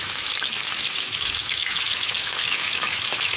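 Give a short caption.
Pork chops frying in hot oil in a small square pan: a steady, loud sizzle.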